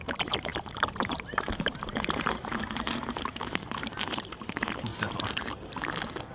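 A person drinking steadily from a plastic squeeze bottle, with faint irregular gulps and the liquid glugging in the bottle.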